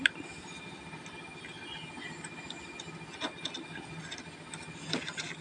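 A few faint, sharp metallic clicks and taps as a screwdriver works the terminal screw of a sealed lead-acid e-bike battery, fastening a cable lug, over a faint steady hum.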